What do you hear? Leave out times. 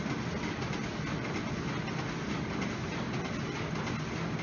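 Several plastic bag-making machines running together in a factory: a steady mechanical clatter full of rapid clicks as the film is fed, sealed and cut into bags.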